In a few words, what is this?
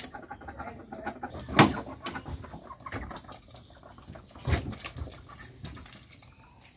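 duck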